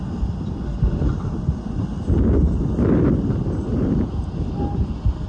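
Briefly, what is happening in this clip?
Case IH Steiger 620 Quadtrac's Cummins 15-litre six-cylinder diesel working under load as it tows a loaded earth scraper, with the rumble of its rubber tracks rolling over dirt.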